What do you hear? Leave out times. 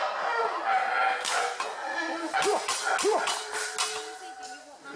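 Black howler monkeys calling in repeated bouts of deep, pitched roars.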